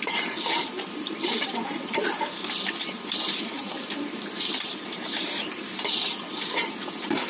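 Fingers scraping and wiping the inside of a small stainless-steel bowl, with scattered faint clicks of fingers on metal and one louder knock near the end.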